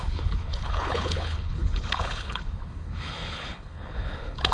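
Wind buffeting the microphone in a low, steady rumble, with irregular rustling and a few sharp clicks near the end.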